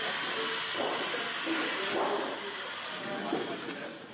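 A steady hiss that fades away near the end, with faint scattered sounds under it.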